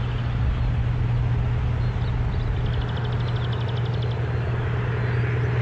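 Distant narrow-gauge locomotive running as it approaches, a steady low drone. About two and a half seconds in, a high, rapid trill lasts a second and a half.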